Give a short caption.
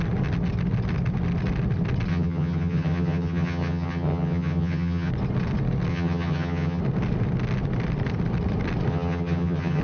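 The air-cooled 652 cc flat-twin engine of a 1982 Citroën Visa II Spécial running steadily while the car drives along, heard from inside the cabin.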